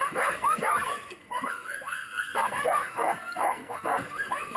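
Harnessed sled dogs whining and yelping in a rapid string of short, sliding high calls, with a brief lull about one and a half seconds in: the excited cries of dogs that have caught sight of deer.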